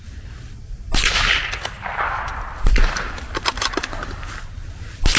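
.22 LR rifle shots: three sharp cracks roughly two seconds apart, each with a short echo trailing off.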